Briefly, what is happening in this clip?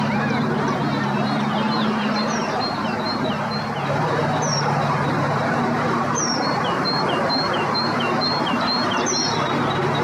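Small songbird singing.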